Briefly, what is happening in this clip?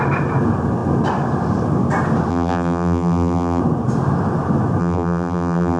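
Steady rumbling background noise, fairly loud and mechanical-sounding, with a few faint brief clicks.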